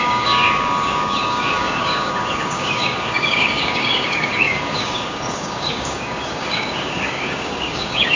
Soundscapes > Nature
Birds with Quiet Wind & Windchimes
"Field Recording" from my condo's deck featuring various chirping birds. My windchimes are also heard but they are more subdued from blowing in light winds. Edited in AVS Audio software.